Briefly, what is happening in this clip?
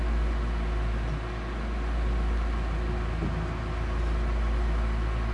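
Steady low rumble with a hiss and a faint steady hum, swelling and easing slightly.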